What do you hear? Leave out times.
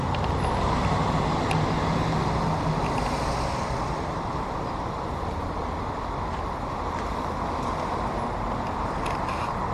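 Street traffic noise: a steady low rumble of passing vehicles.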